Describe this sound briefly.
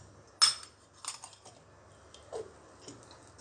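A steel spoon clinking against a nonstick frying pan while ghee is tapped off it.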